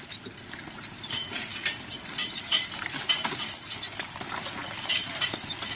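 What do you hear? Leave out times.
Horse-drawn plowing: irregular metallic clinks and jingles of harness and trace chains.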